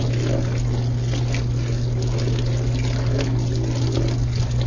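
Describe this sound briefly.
Water running steadily into the drum of a Brastemp Vantage 8.5 kg high-efficiency top-load washer as it fills, over a steady low hum.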